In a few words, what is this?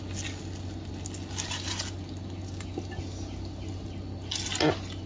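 fork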